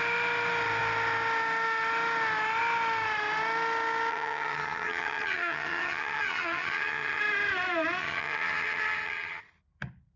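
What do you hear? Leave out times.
Restored Black & Decker BD561 400-watt electric drill boring into a rendered masonry wall with a masonry bit: a steady motor whine whose pitch sags and wavers several times as the bit bites under load.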